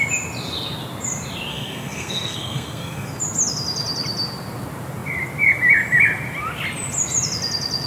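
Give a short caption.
Several songbirds singing and chirping.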